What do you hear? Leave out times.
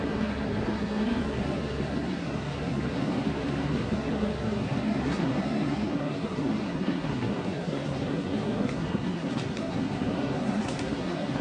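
TYM compact diesel tractor engine running steadily while working its hydraulic front-loader attachments.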